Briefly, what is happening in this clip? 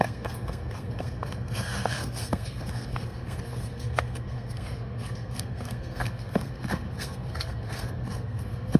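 Paintbrush scraping and dabbing over a painted mask surface, with scattered small clicks and taps over a steady low hum.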